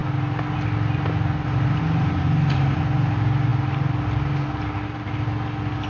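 Steady low rumble with a constant hum and a few faint, scattered clicks, swelling slightly about two seconds in.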